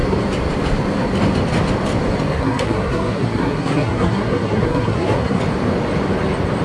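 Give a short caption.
Porto Metro light-rail train running over the steel deck of a bridge: a steady rolling rumble with repeated clicks of the wheels over rail joints.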